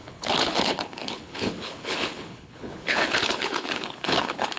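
Clear plastic bags crinkling as plastic model-kit sprues inside them are handled. The rustling comes in two bouts, with a lull in the middle.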